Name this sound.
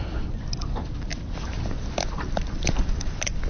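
fishing pliers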